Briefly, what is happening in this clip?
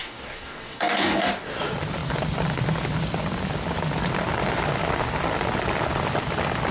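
Clicks and knocks of hands handling a plastic RC bait boat hull and its remote over a cardboard box.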